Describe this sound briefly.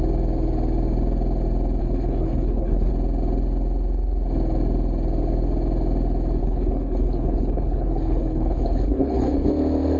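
Motor scooter being started.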